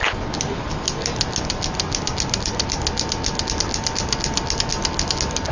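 Blue clicky mechanical keyboard switches clicking rapidly, about eight sharp clicks a second, with a faint steady tone underneath.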